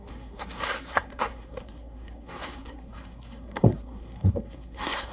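Zippers on a faux-leather crossbody bag being pulled open in several short scraping runs, with handling rustle and two soft thumps about three and a half seconds in.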